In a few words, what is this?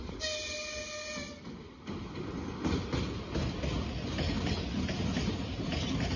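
freight train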